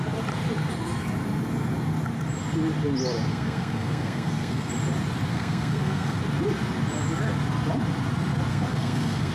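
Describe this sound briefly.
Outdoor background: a steady low rumble like distant road traffic, with faint far-off voices now and then.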